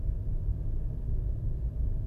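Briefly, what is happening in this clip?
Car driving slowly, recorded from inside the cabin by the dashcam's built-in microphone: a steady low engine and tyre rumble.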